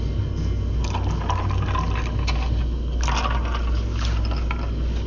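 Liquid pouring into a glass as a Bailey's, Kahlua, vodka and coffee drink is mixed, with a few light clinks. A steady low hum runs underneath.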